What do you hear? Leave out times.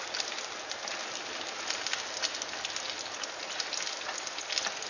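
Spring rolls deep-frying in hot oil in a wok.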